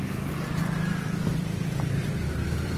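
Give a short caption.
Road traffic.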